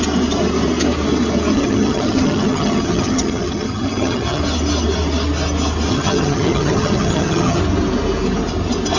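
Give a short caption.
Metal lathe running steadily, its chuck spinning a long steel shaft: a continuous motor and gearbox hum with a few faint ticks.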